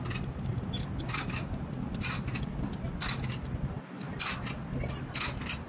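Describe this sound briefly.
Stainless steel forks and knives clinking against one another as they are pushed into neat overlapping rows on a tablecloth.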